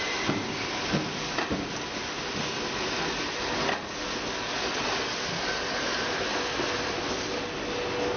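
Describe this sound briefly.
Steady noise of factory machinery with a faint hum, broken by a handful of sharp clacks.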